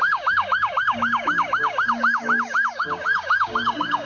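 Police car siren sounding a rapid yelp: a quick falling sweep repeated about five times a second.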